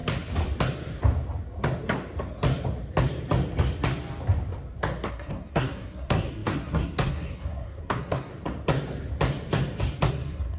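Boxing gloves striking focus mitts in quick combinations: a run of sharp thuds, often in bursts of two to four, with short breaks between.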